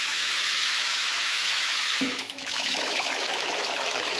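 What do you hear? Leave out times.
Water spraying steadily from the hand-held shower head of a newly fitted Bayswater bath shower mixer, diverted from the spout to the shower.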